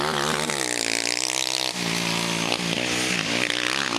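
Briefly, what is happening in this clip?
Engines of 250-class racing quad bikes (ATVs) revving hard and easing off as they race over a dirt track, their notes rising and falling again and again with several machines overlapping.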